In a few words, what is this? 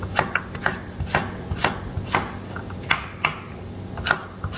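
knife chopping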